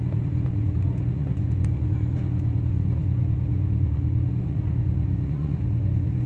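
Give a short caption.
A steady low machine hum, with a few light clicks.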